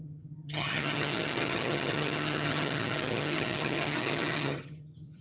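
Chauhan sewing machine running and stitching a seam. It starts suddenly about half a second in, runs steadily for about four seconds, then stops, with a low hum underneath.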